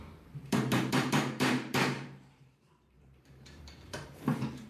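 Metal pliers knocking on a powder-coated steel chair tube: about six quick sharp strikes with a short ring, then two more near the end, tapping the tube so its bolt holes line up.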